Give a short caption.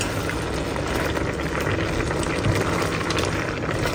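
Penne and shrimp in a cream sauce simmering in a skillet: steady bubbling with scattered small pops.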